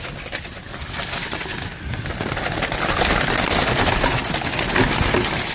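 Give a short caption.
Doves in a wire-mesh aviary, with rustling and scattered clicks.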